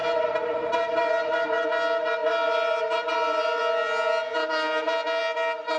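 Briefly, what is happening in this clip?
Air horn of an ALCO WDG-3A diesel locomotive sounding one long, loud warning blast, several tones at once.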